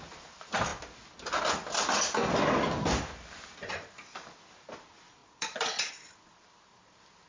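Metal spoon and stainless saucepan clinking and clattering as the pan of cream sauce is handled and lifted off the gas hob's grate: a run of clatter in the first three seconds, single knocks around four and six seconds in, then it goes quiet.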